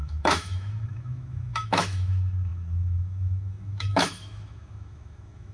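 Metal bar of a backyard salmon ladder clanging onto the pegs of its wooden posts as it is jumped up rung by rung: four sharp metallic strikes about one to two seconds apart, most with a faint click just before.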